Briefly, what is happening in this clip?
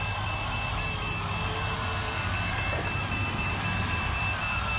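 Remote-control construction models running: motor whine over a steady hum, with a continuous high beeping like a reversing alarm. The sound breaks off abruptly several times at cuts between shots.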